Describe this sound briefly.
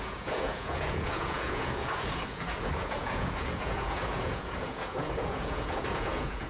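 Roller shutter being hauled up by its pull strap.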